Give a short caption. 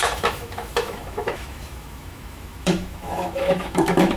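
Wooden frame parts and hardware being handled and fitted: scattered knocks, clicks and clatter of wood.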